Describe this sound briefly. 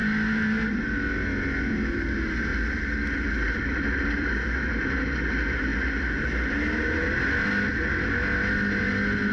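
Stock car engine heard from inside the cockpit, running loud and steady, its pitch rising and falling in several waves as the throttle comes on and off, over a steady high whine.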